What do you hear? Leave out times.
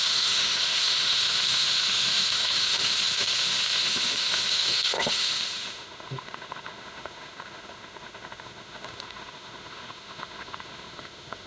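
Stew sizzling and bubbling in an earthenware pot on hot embers.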